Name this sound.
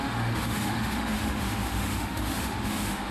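diesel train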